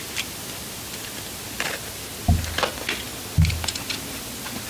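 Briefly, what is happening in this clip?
Parcel unboxing: a taped cardboard box cut open with a snap-off utility knife and torn apart, heard as faint scattered clicks, scrapes and tearing, with a few louder snaps and rustles and a plastic bag crinkling.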